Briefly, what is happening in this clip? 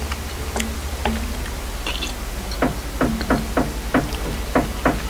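Close-miked eating of beef and radish soup: spoon and chopsticks clicking against the bowl, with slurping and chewing in irregular sharp clicks, over a steady low hum.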